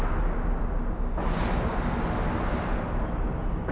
Court-St.-Étienne, Belgique - Inside the bridge
Inside a concrete bridge, the sound of the tires scrubing the road. As it's complicate to understand, just know a concrete bridge is empty, and I'm just below the road. In fact, it's here the real sound of the life of a road, from inside.
Belgium, 8 April 2016